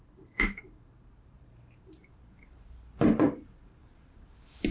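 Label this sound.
spoon in glass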